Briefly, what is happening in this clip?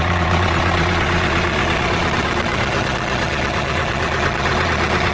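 Mitsubishi MT21 compact tractor's diesel engine idling steadily.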